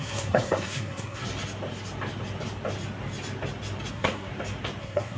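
Marker pen writing on a whiteboard: faint, irregular short strokes and taps as an equation is written out.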